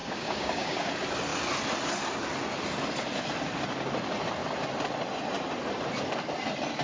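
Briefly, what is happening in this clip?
A CN freight train's hopper and tank cars rolling past close by: steel wheels clattering on the rails, with a dense run of sharp clicks over a continuous rumble.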